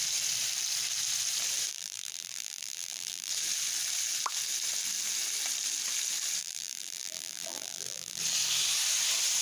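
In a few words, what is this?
frying fish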